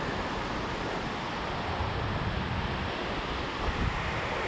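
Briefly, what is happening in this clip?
Ocean surf breaking and washing up a sandy beach, a steady rushing noise, with wind buffeting the microphone in an irregular low rumble.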